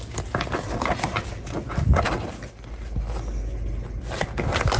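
Pokémon trading cards handled in the hand, the stiff card stock sliding and tapping against itself in irregular soft clicks and scrapes as the freshly opened pack's cards are fanned through.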